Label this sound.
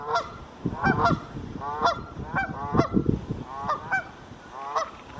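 goose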